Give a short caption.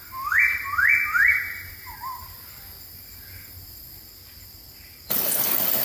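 Masked laughingthrush calling: two quick runs of three or four rising whistled notes.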